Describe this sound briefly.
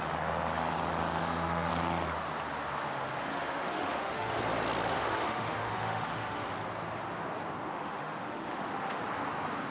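Road traffic with diesel semi-trucks driving past: engines running and tyre noise on the road.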